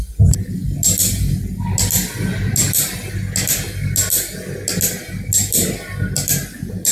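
Computer mouse clicking repeatedly, short sharp clicks coming about one to two a second, over a faint low hum.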